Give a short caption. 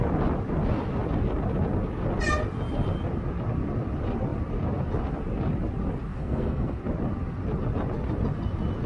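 Road travel noise from moving along in traffic: wind rushing on the microphone over the hum of engines and tyres.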